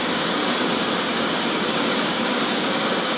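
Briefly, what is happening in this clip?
Small waterfall pouring over rock into a pool: a steady rush of falling water, even and unbroken.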